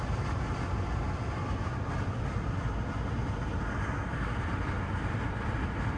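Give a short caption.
Steady road noise inside a car's cabin at highway speed: a constant low tyre and engine rumble that holds level throughout.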